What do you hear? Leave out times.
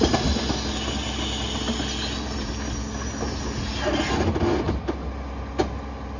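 Rear-loading garbage truck's packer running its cycle: a high hydraulic whine over the steady hum of the diesel engine as the blade sweeps trash out of the hopper.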